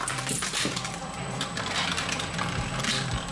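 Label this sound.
shredder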